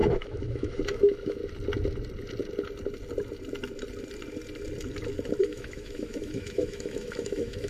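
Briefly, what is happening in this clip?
Muffled underwater sound recorded while swimming over a coral reef.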